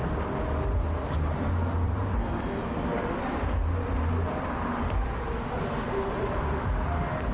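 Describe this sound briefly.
Road traffic on a multi-lane city road: a steady rumble of passing cars' tyres and engines.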